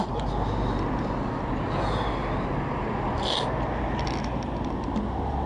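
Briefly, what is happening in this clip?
Steady low rumble of an idling vehicle engine.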